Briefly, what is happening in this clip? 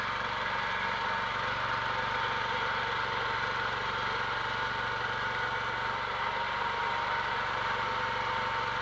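Homemade bandsaw sawmill running under engine power with its power feed on, cutting through a log.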